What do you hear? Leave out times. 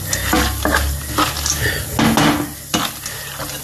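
Wooden spatula stirring dried popcorn kernels in a nonstick pan with hot ghee and melting sugar: the kernels rattle and scrape against the pan in irregular clicks.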